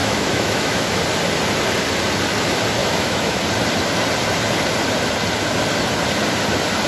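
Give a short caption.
A small river in flood rushing over rocks: a steady, even rush of fast, muddy water swollen by a night of torrential rain.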